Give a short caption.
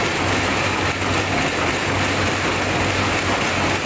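An automatic 08B roller chain production line running: its machines press and feed steel chain in a rapid, continuous metallic clatter.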